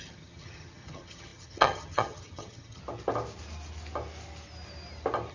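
Steel spoon clinking and scraping against a non-stick tawa while spreading ghee over a paratha: a string of short clicks and scrapes, loudest about one and a half seconds in and again near the end.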